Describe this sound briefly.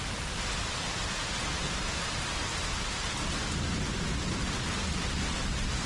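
Rain falling steadily as an even hiss.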